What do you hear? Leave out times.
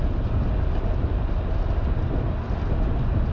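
Wind buffeting an action camera's microphone on a moving bicycle: a steady low rumble.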